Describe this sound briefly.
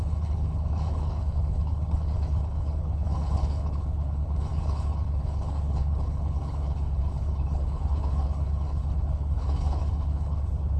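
Car engine and road noise heard from inside the cabin while lapping a race track: a steady low drone that does not change.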